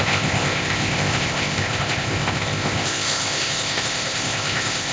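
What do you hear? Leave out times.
Band sawmill running steadily with an even, engine-like drone, the blade turning without cutting into the teak log.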